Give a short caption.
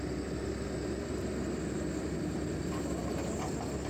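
Caterpillar hydraulic excavator's diesel engine running steadily under load as it digs.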